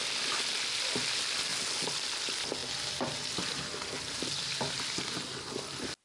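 Raw chicken pieces sizzling in hot oil with fried onions in a metal pot, stirred with a wooden spoon that scrapes and knocks against the pot now and then. The sizzling cuts off suddenly near the end.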